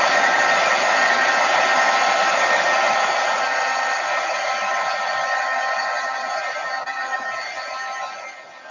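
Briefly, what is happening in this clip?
Handheld craft heat tool running: a steady rush of blown air with a motor whine, setting freshly applied oxide ink on cardstock.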